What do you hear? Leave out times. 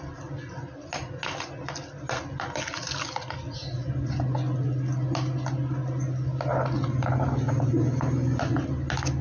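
Metal spoon stirring a wet mix of crickets and raw egg in a plastic food container, with irregular sharp clicks and knocks of the spoon against the plastic.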